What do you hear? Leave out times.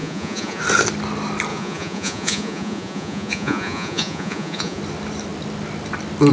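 Close-up eating of mussels and ramen: intermittent chewing and mouth smacks, with scattered short clicks as the mussel shells and fork are handled.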